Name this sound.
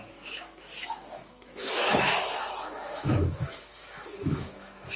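paintbrush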